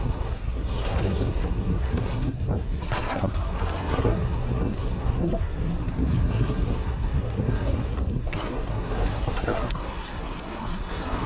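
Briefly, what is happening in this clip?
Wind buffeting the microphone of a camera on a mountain bike at speed, over the rumble of knobbly tyres rolling on dirt and gravel. Short knocks and rattles come through as the bike hits bumps along the trail.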